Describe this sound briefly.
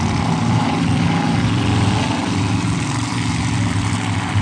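Demolition derby cars' engines running and revving together, their pitch stepping up and down.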